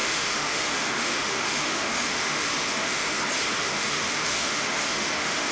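Loud, steady roaring hiss of a gas torch flame playing on the water pot of a homemade Hero's steam engine, with no breaks or changes.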